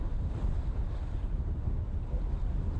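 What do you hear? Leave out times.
Wind buffeting the microphone over the rush of water, a steady loud low rumble with no pitch.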